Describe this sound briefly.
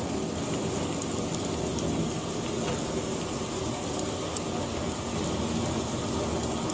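Twin-shaft shredder's toothed cutter discs turning and tearing through fabric: a steady, dense grinding with constant fine crackle and no pauses.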